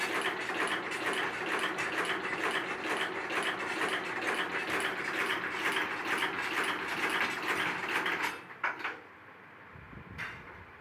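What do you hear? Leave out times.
Brush-making machine running, a fast, regular mechanical clatter from its cranks and gears as it winds plastic bristles into a brush.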